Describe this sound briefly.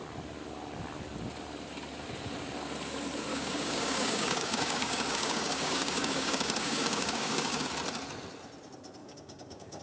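Gauge 1 live steam model train running on garden railway track: a dense, fast rhythmic clatter of wheels and exhaust.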